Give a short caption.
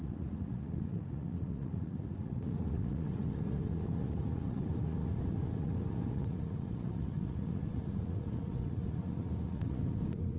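Airliner cabin noise on the approach to landing: a steady low rumble of engines and airflow with a faint, steady engine whine on top.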